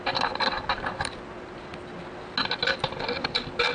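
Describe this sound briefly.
A socket ratchet clicking and metal clinking in quick irregular runs as the timing chest cover bolts are undone.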